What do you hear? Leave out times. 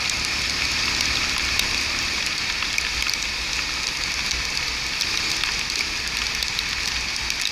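Go-kart lapping a wet track, heard from its onboard camera: a steady hiss full of sharp crackles from water and spray hitting the camera housing. Under it, the kart's engine is faint and muffled, its pitch slowly rising and falling with the throttle through the corners.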